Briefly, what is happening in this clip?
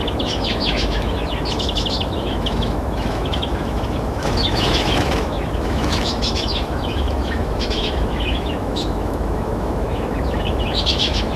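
European greenfinches chirping and twittering in repeated bursts of high calls with short pauses between them.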